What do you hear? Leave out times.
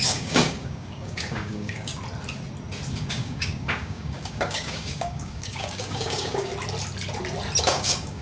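Cooking oil heating in a wok over a gas flame, crackling with irregular sharp pops and ticks, a few louder clusters of them.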